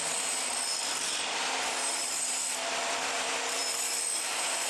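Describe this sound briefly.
Workshop machines machining aluminium profiles.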